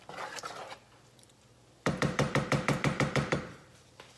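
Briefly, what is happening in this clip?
Spoon stirring tomato sauce in a nonstick pan with light scrapes and clicks.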